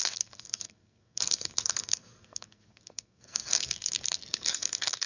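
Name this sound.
foil wrapper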